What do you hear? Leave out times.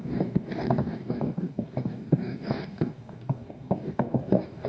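Spoon stirring homemade glue slime as it thickens, clicking and tapping irregularly against the container.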